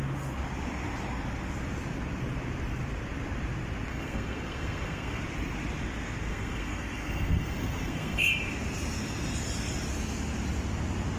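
Steady road traffic noise of a city boulevard, with a brief thump about seven seconds in and a short sharp click a second later.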